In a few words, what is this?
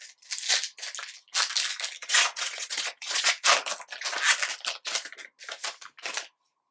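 card pack wrapper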